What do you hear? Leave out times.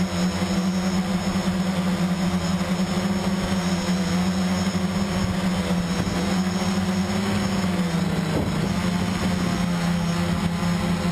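Motors and propellers of a radio-controlled multicopter, heard from its onboard camera, humming steadily at a fairly constant pitch.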